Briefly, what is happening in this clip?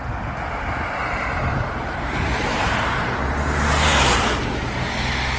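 Road traffic: several vehicles pass one after another, each rising and fading away.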